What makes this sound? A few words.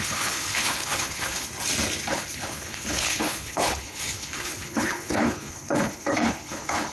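frying pan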